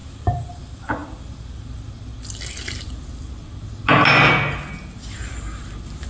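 A spatula clicking and scraping through a dry flour dough in a ceramic bowl. About three and a half seconds in there is a short loud splash of water poured from a glass mug into the dough, which dies away within a second.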